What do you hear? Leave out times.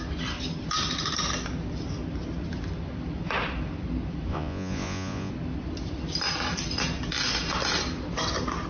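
Metal measuring spoons, jars and a plastic cap clinking and knocking on a countertop as they are handled and set down.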